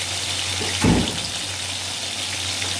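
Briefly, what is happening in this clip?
Battered chicken pieces deep-frying in hot oil in a wok: a steady sizzling hiss.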